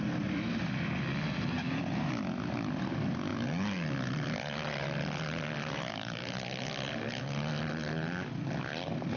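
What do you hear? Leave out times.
Several motocross bikes racing, their engines revving up and down in overlapping rising and falling pitches as they accelerate and back off.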